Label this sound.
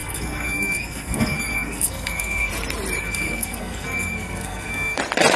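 cracks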